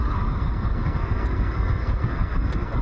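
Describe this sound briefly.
Racing kart engine heard from the driver's seat, low in revs coming out of a corner.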